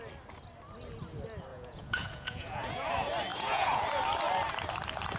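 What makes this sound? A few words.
baseball bat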